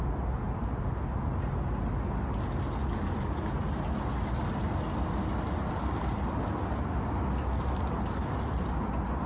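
Water running steadily from an outdoor public pump tap, splashing into a small plastic bottle being filled and onto the paving below.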